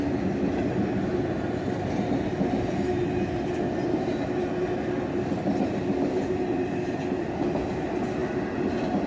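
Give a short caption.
Autorack freight cars rolling past at close range: a loud, steady rumble of steel wheels on the rails.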